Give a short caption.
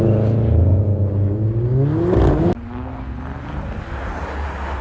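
Car engines revving hard as cars slide through snow, the pitch climbing in long pulls.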